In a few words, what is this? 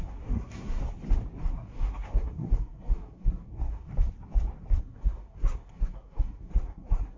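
footsteps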